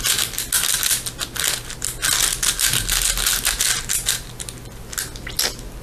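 YJ MGC 6x6 speedcube turned by hand in quick, irregular runs of turns, its plastic layers clicking and scraping as they slide. The cube is unlubricated straight from the box, which shows in its dry turning sound.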